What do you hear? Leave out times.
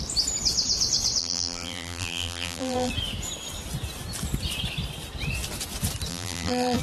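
Alpaca humming.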